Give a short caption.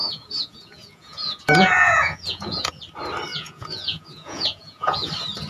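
Chickens peeping and clucking in quick, repeated high chirps.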